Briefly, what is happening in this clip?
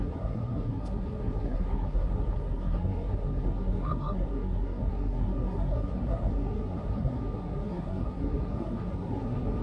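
Steady engine and road rumble of a 1-ton refrigerated box truck cruising on a highway, heard from inside the cab.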